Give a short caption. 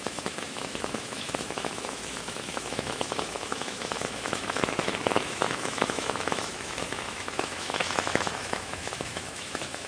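Rain falling on pavement.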